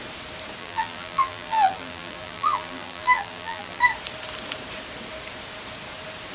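Three-week-old puppy whimpering: a string of about eight short, high whines over a few seconds, some dropping in pitch.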